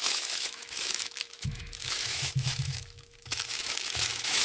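Thin plastic bag crinkling and rustling on and off as it is peeled and pulled away from a large telephoto lens.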